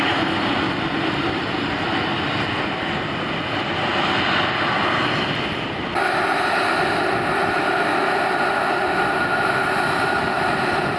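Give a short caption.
Boeing 737-300's CFM56 turbofan engines running at taxi power: a steady jet rush with a thin whine.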